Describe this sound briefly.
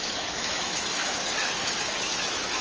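A steady, even hiss with faint, scattered clicks of small dogs' claws on a tile floor.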